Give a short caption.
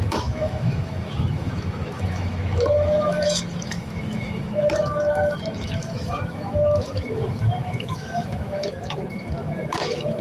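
Metal forks tossing saucy spaghetti in a plastic tub: wet squelching of the noodles with a few sharp clicks of the forks against the plastic.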